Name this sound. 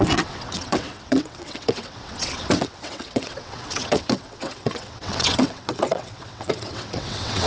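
wind, skateboard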